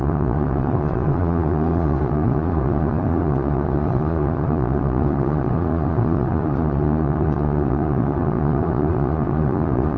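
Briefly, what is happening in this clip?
Jet airliner cabin noise in flight, heard from a window seat beside the wing engine: the turbofan's steady, low drone mixed with airflow rush, unchanging throughout.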